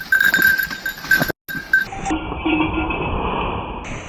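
A small bell on a Brittany spaniel's collar jingles in uneven strokes as the dog pushes through dead branches and bracken, with the brush rustling. After about two seconds the bell stops and only a duller rustling is left.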